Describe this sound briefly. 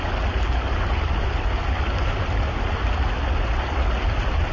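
Steady rush of flowing stream water, with a low rumble underneath.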